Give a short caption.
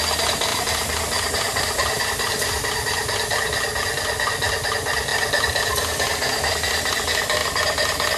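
Märklin 16051 model steam engine running fast, its exhaust chuffing rapidly and evenly through an OzSteamDemon chuff pot.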